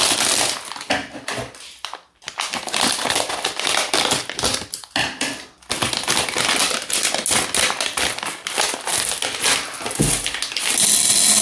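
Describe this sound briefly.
Plastic candy bags crinkling as they are handled.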